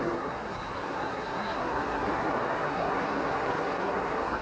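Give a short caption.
Sea surf washing steadily over rocks, with a little wind on the microphone.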